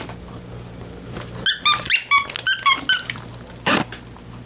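Squeaky dog toy squeaking in quick runs of short, high squeaks from about one and a half seconds in, as a dachshund bites it; one short rustle about four seconds in.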